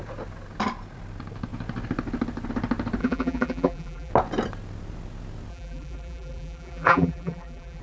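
Hand sand-moulding work on a wooden moulding flask: a rapid patter of light taps for about two seconds, two sharp knocks, and a few soft clicks near the end, as sand is scooped in and powder is dusted over the mould from a small strainer.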